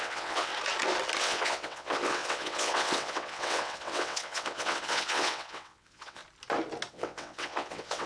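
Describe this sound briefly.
Stiff clear plastic blister packaging crackling and crinkling as it is handled and pulled apart to free the toilet fill valve and flapper. It comes in long dense stretches broken by brief pauses.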